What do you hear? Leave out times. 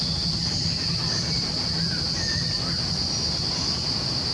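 Insects droning steadily at one high pitch.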